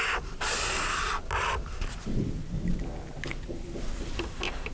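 Felt-tip marker scratching across paper in three quick strokes as a box is drawn, followed by a few faint clicks and taps.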